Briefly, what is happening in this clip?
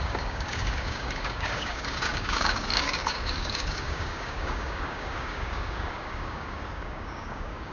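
City street traffic.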